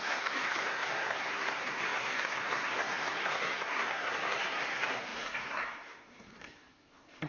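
Audience applauding, dying away about five and a half seconds in, with a single knock near the end.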